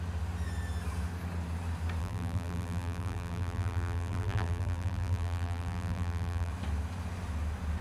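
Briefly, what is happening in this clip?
Diesel engines of a JCB tracked excavator and a Doosan DX160 wheeled excavator running steadily as they dig and load sand into trucks: a low, even drone with scattered faint knocks.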